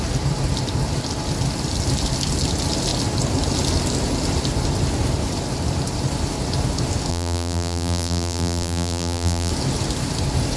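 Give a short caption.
Heavy thunderstorm downpour: a dense, steady patter of rain with no let-up.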